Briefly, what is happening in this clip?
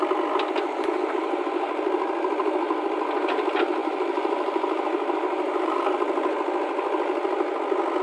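Diesel engine of a JCB 3DX backhoe loader running steadily as it digs and dumps soil, with scattered clatters and knocks of soil and stones landing in a tractor trolley.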